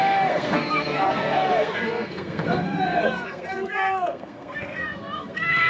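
Several voices shouting and cheering over one another, swelling about three seconds in and again near the end.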